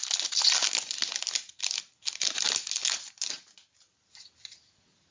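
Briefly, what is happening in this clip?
A foil Magic.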